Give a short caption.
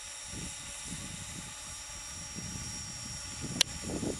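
Model MD-530 Innovator RC helicopter running up on the ground, its motor and rotor giving a steady high whine under low, gusty rumbling.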